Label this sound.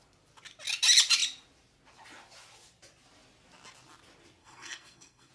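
parakeet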